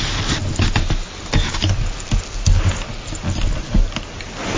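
Black cat pawing at a toy mouse on a sisal scratching board: scattered light clicks and scratches with a faint jingling. Its untrimmed claws snag on the toy and sisal.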